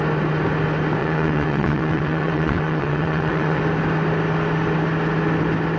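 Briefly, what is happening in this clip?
Vehicle engine running at a steady cruising speed, heard from inside the cab, with a constant-pitch hum over steady road and tyre noise.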